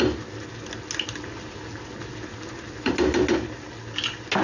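Spoons knocking and scraping against a saucepan as tomato paste is worked into simmering tomato sauce: scattered clinks, a quick cluster of them about three seconds in and another knock near the end, over a faint steady sizzle.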